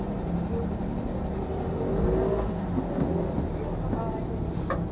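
Steady low mechanical hum with faint voices in the background and a sharp click about five seconds in.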